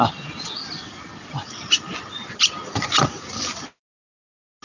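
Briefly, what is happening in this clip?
A few sharp knocks and clicks over a faint outdoor background with faint bird chirps.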